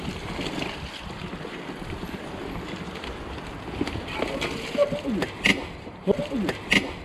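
Mountain bike riding along a muddy woodland trail: tyres squelching and splashing through wet mud, with the bike rattling over the rough ground. There are sharper knocks in the last couple of seconds.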